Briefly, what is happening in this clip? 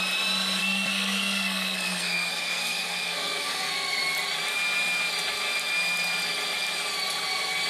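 LEM electric meat grinder running and grinding raw meat, its motor giving a steady hum with a high whine.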